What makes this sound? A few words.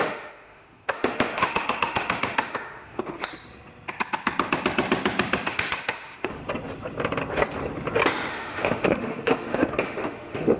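air chisel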